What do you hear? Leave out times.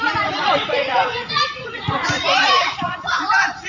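Children and onlookers shouting and calling out during a youth football match, with occasional thuds of the ball being kicked.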